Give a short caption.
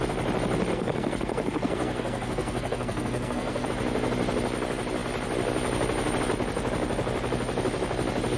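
Light helicopter lifting off and flying away, its rotor blades beating rapidly and steadily.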